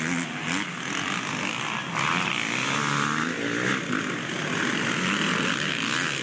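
Motocross motorcycles running on the track, engine pitch rising and falling as the riders rev on and off the throttle.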